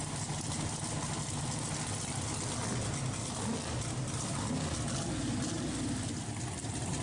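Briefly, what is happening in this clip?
Small-tire drag car's engine running loud at the starting line.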